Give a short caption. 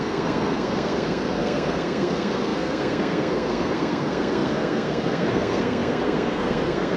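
Shallow rocky river rushing steadily over riffles, heard close by.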